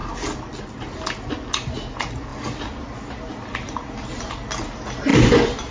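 A run of light taps, roughly two a second, then two loud knocks near the end, less than a second apart.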